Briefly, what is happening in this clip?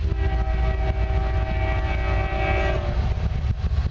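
An empty coal train of hopper cars rolling past with a steady low rumble and wheel clatter. Over it, a locomotive's multi-note air horn sounds in separate blasts.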